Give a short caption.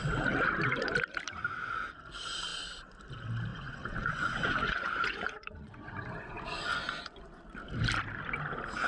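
Scuba regulator breathing underwater.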